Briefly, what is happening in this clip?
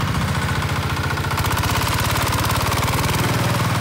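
DTZ 160 mini tractor's 15 hp single-cylinder diesel running under load, driving a 1.2 m rotary tiller through dry, hard ground, with a rapid, even firing beat.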